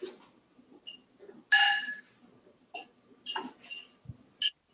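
Glass bowl clinking as mango chunks are tipped out of it into a blender jar: several short, ringing clinks spread over a few seconds, the loudest one about two seconds in.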